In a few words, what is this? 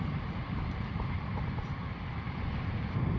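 wind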